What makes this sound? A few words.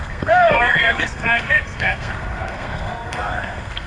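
voices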